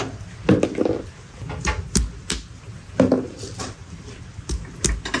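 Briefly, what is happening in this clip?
A hand-held stone knocking chestnuts against a wooden stump to crack their shells: a dozen or more sharp knocks at an irregular pace, some with a dull thud from the wood.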